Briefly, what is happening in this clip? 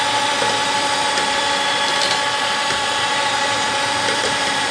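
Electric hand mixer with twin wire beaters running at a steady speed in a bowl of a white mixture, with a few short clicks.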